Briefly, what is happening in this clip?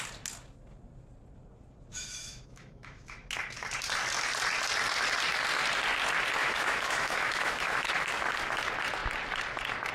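Audience applauding at length.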